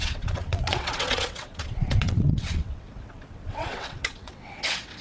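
Small gravel and seeds clicking and rattling on a plate as a child stirs and picks through them with her fingers, an irregular run of short gritty clicks and rustles.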